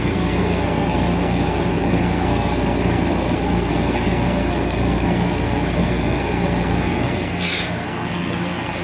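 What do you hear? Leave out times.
2017 GE 5,050 BTU window air conditioner running: steady fan air noise over a hum with several steady tones.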